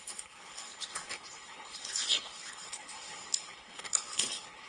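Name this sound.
crocheting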